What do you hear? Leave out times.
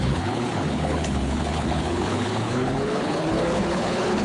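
Engine of a mud-covered off-road jeep buggy revving as it drives through water.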